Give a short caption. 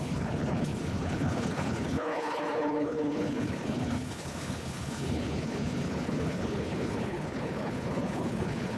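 Diesel freight locomotive running as it comes up the line.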